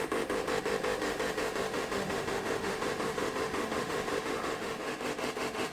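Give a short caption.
DeLonghi Dedica EC685's vibratory pump buzzing with a fast, even pulsing as it pushes descaling rinse water out through the steam wand into a stainless steel jug.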